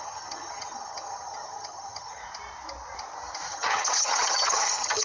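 Traffic noise heard from inside a stopped car with a faint, regular ticking. About three and a half seconds in, a sudden loud car crash: an impact with clattering and clinking debris and glass that lasts about two seconds.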